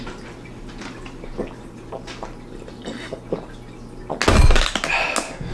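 Water gulped from a plastic bottle, with faint swallows and liquid sounds. About four seconds in comes a sudden loud burst of noise that fades within a second.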